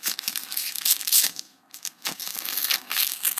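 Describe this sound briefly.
A foil Redakai trading-card booster pack being torn open and crinkled by hand: a run of irregular crackles and rips.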